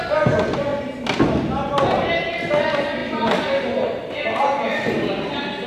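Indistinct voices echoing in a large gymnasium, with a few separate thuds on the hardwood floor.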